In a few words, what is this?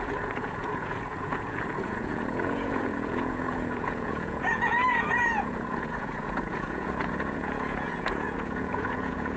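rooster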